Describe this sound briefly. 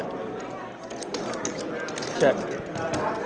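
Low background murmur of voices around a poker table in a card room.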